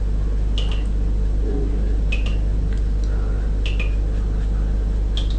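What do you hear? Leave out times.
Graphite pencil hatching on smooth drawing paper.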